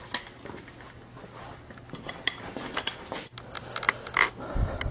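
Scattered light metallic clinks and knocks of a steel motorcycle exhaust pipe being handled and fitted against the engine, with a dull thump near the end.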